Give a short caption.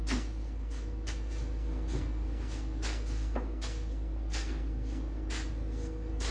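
Plastic shovel chopping into packed ice to break up the chunks.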